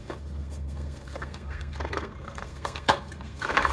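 A small lidded box being handled and opened by hand: light clicks, a sharper click about three seconds in, then a brief scraping rattle near the end.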